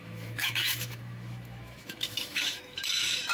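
Metal can of cat food being opened by its pull-tab: a sharp double click less than a second in, then ringing metallic clicks and scraping as the lid is peeled off, about three seconds in. A low hum runs under the first two seconds.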